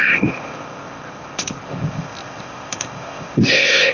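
Two sharp computer mouse clicks, each a quick double tick of the button going down and coming up, about one and a half seconds in and again about three seconds in, with quiet between them.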